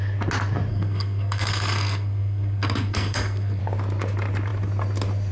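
Network-socket plastic faceplate being pressed onto its back box and small screws set into its holes: scattered light clicks and metallic clinks, with a short scraping rustle about one and a half seconds in. A steady low hum runs underneath.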